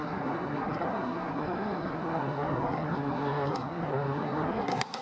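Steady rushing outdoor noise with a faint low hum, cutting off abruptly about five seconds in.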